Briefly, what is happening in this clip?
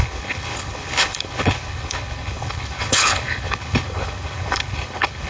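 Occasional sharp clicks and taps from putting on a golf green.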